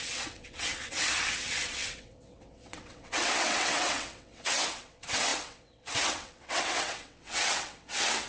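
Raw rice grains rustling as a hand stirs them across a woven bamboo winnowing tray (tampah), then about seven rhythmic swishes, roughly two a second, as the tray is worked to winnow the rice.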